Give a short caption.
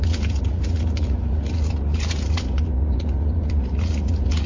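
Chewing a Rice Krispies Treat close to the microphone: a dense, irregular run of crisp crackles from the puffed rice. Under it is the steady low hum of a car, heard from inside the cabin.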